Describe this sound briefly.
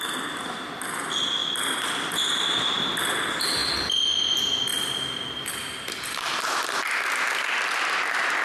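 Table tennis rally.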